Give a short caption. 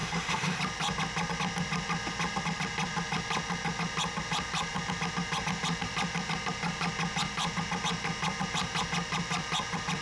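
Hitachi DK505-2 26MB stepper-motor hard drive seeking at random during a SpinRite benchmark.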